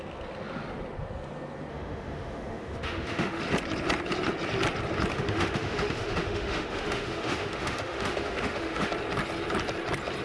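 A pack of Boston Dynamics Spot robot dogs walking on asphalt. From about two and a half seconds in, a dense, uneven clatter of many feet striking the pavement sounds over a steady motor hum.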